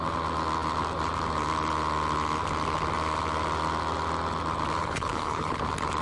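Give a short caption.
Kawasaki KSR110's single-cylinder engine, bored to 185cc with a four-valve head, running under load with wind noise on the onboard microphone.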